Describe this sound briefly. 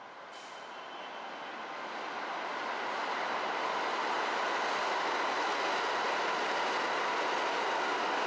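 A New York City subway train running through the station below.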